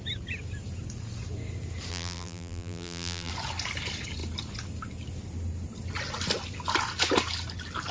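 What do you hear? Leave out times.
Shallow muddy stream trickling, with irregular splashes and sloshes as hands grope through the water along the bank.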